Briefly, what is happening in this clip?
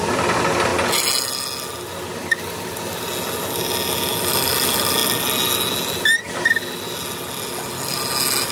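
Abrasive grinding wheel grinding the steel teeth of a rotating pinion gear, a steady rasping grind of metal on abrasive. It is shaping the gear's repaired, welded-up tooth.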